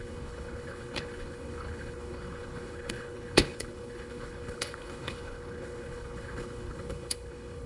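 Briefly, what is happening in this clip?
Lock pick and tension wrench working the pins of a mortise lock cylinder: scattered, irregular sharp metallic clicks and faint scraping, a few clicks louder than the rest, over a steady low hum.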